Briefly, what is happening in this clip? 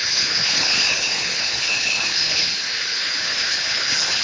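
Angle grinder with a thin cutting disc cutting through a welded stainless steel bracket on a motorcycle exhaust silencer. The disc on the metal makes a steady, high-pitched whine.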